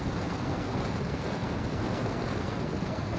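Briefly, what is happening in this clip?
Steady wind rush buffeting the microphone of a camera on a motorcycle riding at highway speed, mixed with the bike's engine and road noise. Loud and unchanging, with no separate events.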